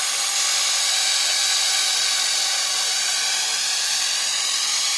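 Electric radio-controlled model helicopter hovering low, its motor and rotor giving a steady high-pitched whine whose pitch wavers slightly.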